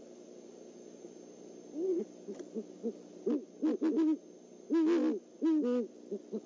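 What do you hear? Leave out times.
Great horned owls calling.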